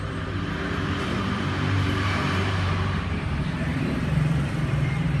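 A motor vehicle's engine running as a steady low hum, with a rushing noise that swells one and a half to two and a half seconds in and then eases off.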